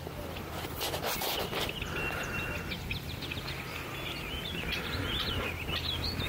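Birds chirping faintly in short calls, with a few soft knocks about half a second in.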